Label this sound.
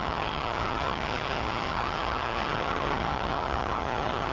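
airplane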